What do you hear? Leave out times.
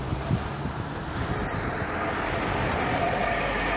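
A road vehicle passing close by.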